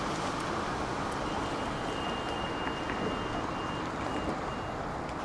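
Tram running on its rails: a steady rolling rumble and rattle. From about a second in, a thin high-pitched tone sounds over it and breaks into short pulses before stopping about four and a half seconds in.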